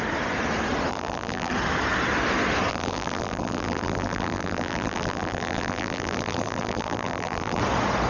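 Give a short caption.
Road traffic on an adjacent multi-lane road, cars passing one after another in swells of tyre and engine noise.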